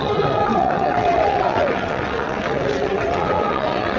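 Indistinct voices of spectators and players in a school gym, with basketball shoes squeaking on the hardwood court several times.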